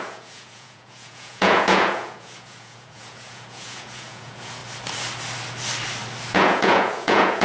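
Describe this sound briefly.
Wooden mallet tapping on a Citroën DS trunk lid to work out a dent, in quick runs of light blows. Between the runs, a hand rubs over the panel surface.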